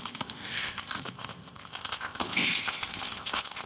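Foil wrapper of a 2008 SP Rookie Edition football card pack crinkling and tearing as it is pulled open by hand. The crackling is irregular, and the loudest crinkle comes near the end.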